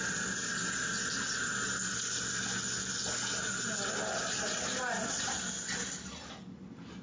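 A steady rushing hiss that starts just after the beginning, holds evenly for about six seconds, then fades out near the end.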